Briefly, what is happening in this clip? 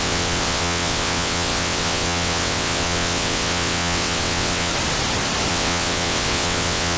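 Loud, steady static hiss, even and unchanging, with no other sound over it.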